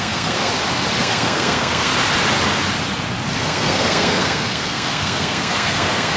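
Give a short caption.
Small sea waves breaking and washing up a sand-and-pebble beach.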